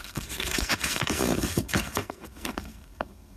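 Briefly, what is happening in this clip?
Paper insert leaflet from a Blu-ray case rustling and crinkling as it is unfolded and handled.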